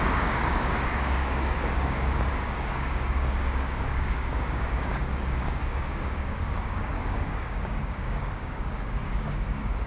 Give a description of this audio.
Tuesday March 17 2020. Walking in San Salvario district in the evening, including discard of plastic waste, one week after emergency disposition due to the epidemic of COVID19. Start at 8:55 p.m. end at 9:01 p.m. duration of recording 26'16'', The entire path is associated with a synchronized GPS track recorded in the (kml, gpx, kmz) files downloadable here: